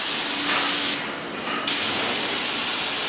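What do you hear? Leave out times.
Compressed air hissing through a gravity-feed spray gun as it sprays water.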